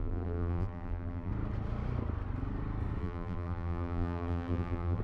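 Dual-sport motorcycle engine running at low speed, its revs rising and falling with the throttle on a steep, loose, rocky downhill trail.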